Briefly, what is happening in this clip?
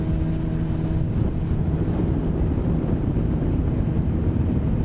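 Honda CBR1000RR inline-four engine running steadily at highway cruising speed, with heavy wind rush over the microphone.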